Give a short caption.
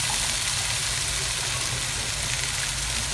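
Prawns in curry paste sizzling and frying in a hot wok as tamarind juice is poured in and a wooden spatula stirs, a steady frying hiss.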